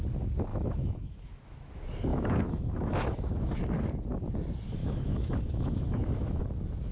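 Wind buffeting the microphone, a heavy gusty rumble that eases briefly about one and a half seconds in and then picks up again.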